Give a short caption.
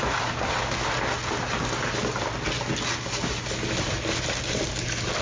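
Plastic-wrapped diamond painting canvas crinkling and rustling as it is rolled back the other way to flatten it.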